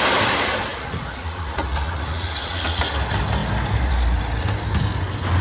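Model Northern class 158 diesel multiple unit running slowly along the layout's track: a steady low rumble with a few faint clicks. A hiss dies away in the first second.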